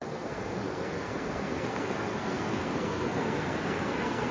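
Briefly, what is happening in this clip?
Sea surf breaking and washing up a flat sandy beach.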